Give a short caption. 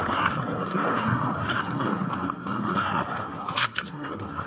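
Footsteps on a dirt path and the rustle of clothing and gear as a player moves, over steady wind noise on the microphone.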